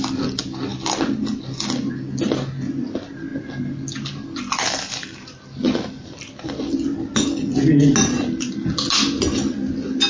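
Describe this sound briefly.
Metal spoons clinking and scraping against ceramic plates and bowls during a meal: a stream of small sharp clicks.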